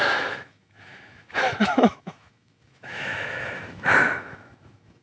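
A man's heavy sighs and exhalations with a short, low falling groan about one and a half seconds in, sounds of dismay after losing a big bass.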